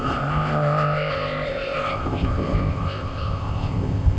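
Small petrol engine of a 1/5-scale 22cc RC trainer plane in flight, a steady propeller drone that falls slightly in pitch over the first two seconds, then fades, with wind rumble on the microphone.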